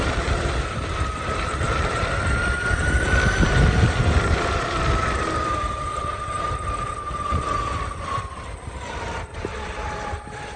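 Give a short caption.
Electric unicycle's hub motor whining under load on an uphill climb, its pitch rising and falling slowly with speed. A steady low rumble of wind on the microphone runs underneath.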